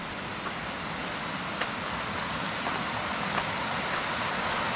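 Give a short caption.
Steady rushing of fast-flowing mountain water.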